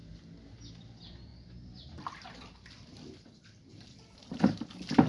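Water poured from a plastic jug over a soapy dog, splashing loudly twice near the end; before that, the quieter sound of hands working lather through its wet fur.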